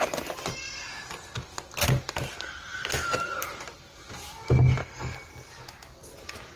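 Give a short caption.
Plastic air-intake parts of a car engine bay being worked loose by hand: the stock intake duct and air-filter box are being removed.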